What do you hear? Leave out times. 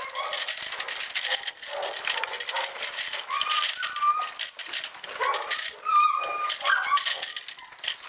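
A chatter stick, a protection-training noise tool, shaken hard near puppies as noise conditioning, giving a fast, irregular dry clatter. A few short high squeals sound among it.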